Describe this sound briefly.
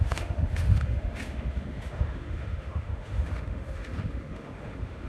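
Engine of a small dump truck loaded with soil, running as it drives away along a dirt track, the sound slowly growing fainter.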